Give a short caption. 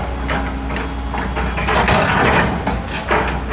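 Diesel engines of an excavator and an articulated dump truck running steadily.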